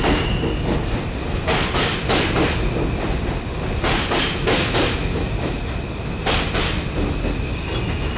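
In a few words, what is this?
subway train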